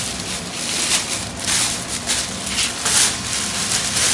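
Clear plastic packaging bags rustling and crinkling as an electric scooter is pulled out of its cardboard box, with one louder rustle a little over two and a half seconds in.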